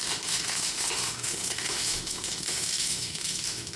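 Crinkling of a shiny candy wrapper being unwrapped by hand: a dense run of small crackles that thins out near the end.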